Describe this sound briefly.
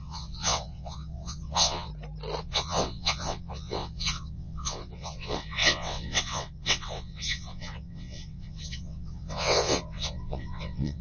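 Close-miked chewing and crunching as a thali is eaten by hand.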